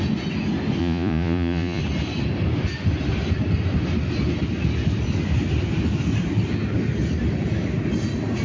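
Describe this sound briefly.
A freight train's cars, tank cars, covered hoppers and gondolas, rolling past close by: a steady rumble and clatter of steel wheels on the rails.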